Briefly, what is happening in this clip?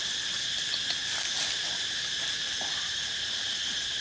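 Steady chirring of insects, a high even drone at two pitches.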